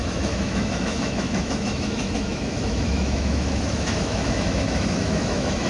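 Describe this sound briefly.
Freight cars of a Union Pacific manifest train rolling steadily past, their steel wheels running on the rails.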